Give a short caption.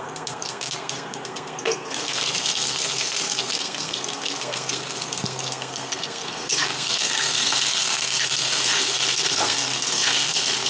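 Cooking oil and onion slices sizzling in a metal kadai, stirred with a spatula. It starts with light crackling as the oil heats.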